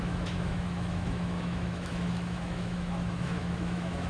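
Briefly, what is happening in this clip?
A steady low machine hum with one constant tone, and a few faint light ticks over it.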